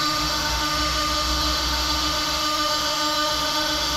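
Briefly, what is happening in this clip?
Battery-powered hot-staple plastic repair gun giving a faint, steady electrical hum and whine.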